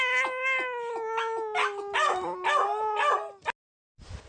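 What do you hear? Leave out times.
A cat's long drawn-out yowl, slowly falling in pitch.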